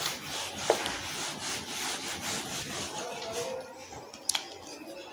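Cloth duster rubbing over a whiteboard, wiping it clean: a faint hiss of repeated strokes for about four seconds, with a light knock about half a second in and another near the end.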